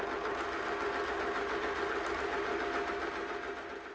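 Small domestic sewing machine running steadily at speed, stitching a side seam through layers of velvet and lining fabric.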